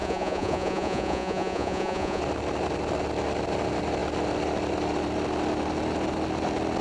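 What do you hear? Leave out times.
Motorcycle engines running steadily at low road speed, led by the KTM 990 SMT's V-twin through its Leovince exhaust, with the BMW F800's Remus-exhausted engine running just ahead. The engine note holds even, shifting only slightly in pitch a few times, with no hard revving.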